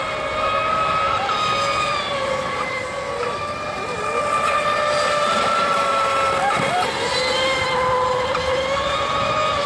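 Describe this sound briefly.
Radio-controlled racing boats running at full speed on the water, a high motor whine of several tones that wavers a little in pitch and grows louder and softer as the boats pass.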